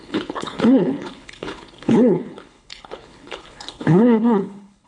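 A woman chewing a mouthful of crunchy tortilla chip and dip, with three short wordless "mm"/"ooh" sounds through pursed lips, the last one longer and wavering near the end: she is reacting to the food being too hot.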